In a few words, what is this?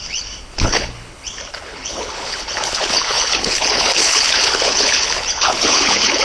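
wading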